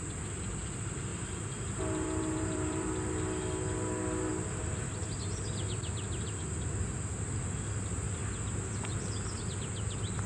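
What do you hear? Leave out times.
Union Pacific train rumbling low and growing louder as it approaches, over a steady high buzz of insects.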